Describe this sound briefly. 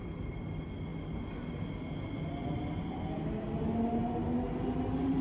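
SMRT C151B electric metro train pulling away from the station, its traction motors whining in several rising tones as it picks up speed.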